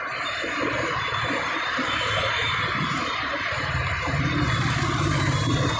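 Street traffic: a steady hiss of cars moving on the road, with a low engine rumble growing louder about three and a half seconds in as a vehicle comes closer.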